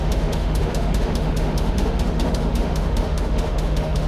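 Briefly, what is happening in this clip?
Diesel locomotive engine idling: a steady, even low rumble that does not rise or fall.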